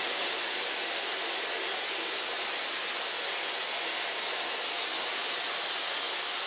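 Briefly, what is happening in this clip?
Aerogommage (low-pressure abrasive blasting) nozzle blowing compressed air and fine abrasive onto a wooden cabinet door, stripping its finish: a steady, high hiss.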